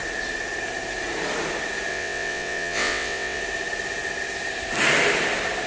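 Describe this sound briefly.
A steady mechanical hum with a thin high-pitched whine.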